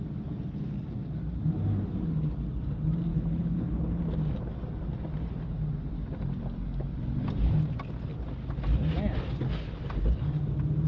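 Off-road vehicle's engine running steadily at low trail speed, heard from inside the cab, with scattered knocks and rattles as the vehicle bumps along a rough dirt trail.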